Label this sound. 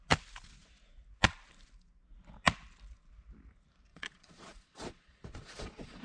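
snowshoe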